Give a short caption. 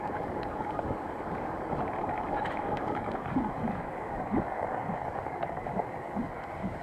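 Mountain bike ridden fast along a wet, overgrown singletrack.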